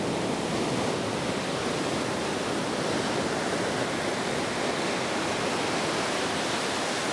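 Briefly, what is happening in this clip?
Ocean surf on a beach: a steady rush of breaking and washing waves that slowly swells and eases.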